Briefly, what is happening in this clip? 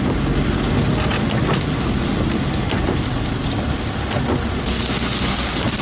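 Heavy rain drumming and pattering on a moving vehicle's roof and windshield, heard from inside the cabin.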